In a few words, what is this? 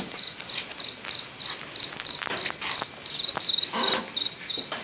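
cricket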